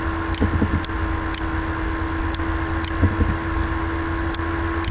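Computer mouse clicking: scattered sharp single and double clicks, a second or more apart, over a steady electrical hum and hiss.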